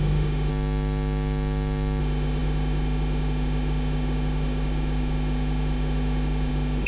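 Steady electrical mains hum, a low buzz with a stack of overtones. Near the end come two short, high chirps.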